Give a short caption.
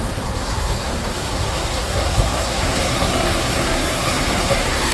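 Road traffic.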